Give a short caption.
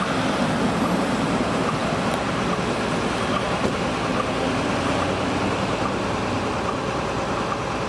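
An ambulance driving past on the road.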